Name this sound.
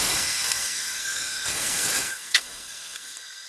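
plasma cutter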